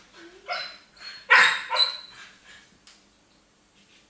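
Siberian husky giving three short barks, the loudest about one and a half seconds in, while begging for food at the table.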